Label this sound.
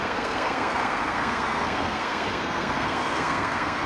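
fire engine siren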